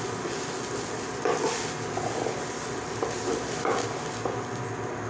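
A spatula stirs grated fresh coconut, cashews, almonds, raisins and fox nuts roasting in a little ghee in a steel pan, over a soft steady sizzle. The spatula scrapes and knocks against the pan a few times, loudest about a second in and again about three and a half seconds in.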